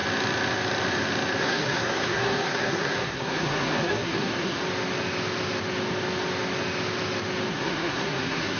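Hydraulic press running with a steady mechanical hum while it crushes an aluminum scuba cylinder in a crush test. A higher tone drops out about three seconds in.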